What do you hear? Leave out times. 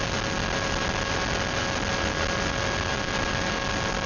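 T-Rex 500 electric RC helicopter heard from a camera mounted on it in flight: a loud, steady motor-and-gear whine over the rush of rotor wash, overloading the small microphone.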